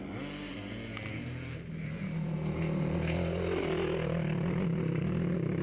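Enduro dirt bike engine running under throttle as it climbs a rocky trail, getting steadily louder from about halfway through.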